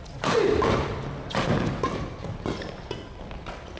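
Badminton rally in a large echoing hall: several sharp racket strikes on the shuttlecock mixed with players' footfalls on the court, the loudest about half a second in.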